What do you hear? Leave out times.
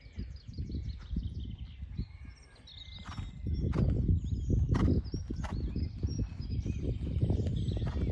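A horse trotting on a sand arena surface, its hooves giving dull, irregular thuds over a low rumbling noise.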